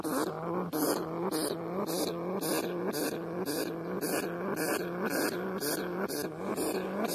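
A trapped rat hissing angrily in quick, rhythmic pulses, about two or three hisses a second, each carrying a low pitched growl-like tone.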